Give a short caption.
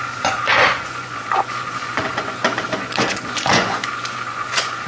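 A metal knife and a metal baking tray clinking and clanking as a baked sponge cake is loosened from the tray and lifted out. There are a dozen or so scattered clanks.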